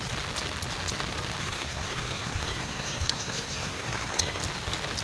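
Steady light rain falling on leaves and the wet ground, an even hiss with scattered faint drip ticks.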